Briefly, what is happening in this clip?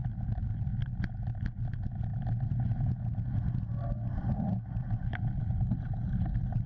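Steady low rumble of wind buffeting and tyre noise on a mountain bike's action camera riding fast along a muddy trail, with scattered sharp clicks and rattles as the bike goes over bumps.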